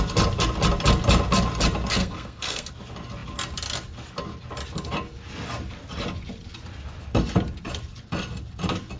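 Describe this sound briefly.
Hand ratchet wrench clicking in quick runs, with short pauses, as the muffler's bolts are worked loose.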